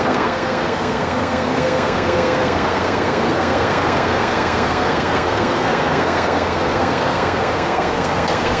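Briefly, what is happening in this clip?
Diesel engines and hydraulics of hydraulic excavators running steadily under load while digging and loading dirt, with a few sharp knocks along the way.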